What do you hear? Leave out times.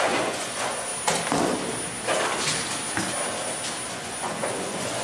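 Bowling-alley din: bowling balls rumbling down the lanes and pins clattering at intervals, with several louder crashes and knocks.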